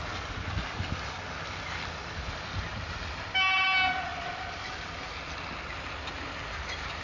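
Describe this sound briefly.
Air horn of a CFR class 65 diesel-electric locomotive.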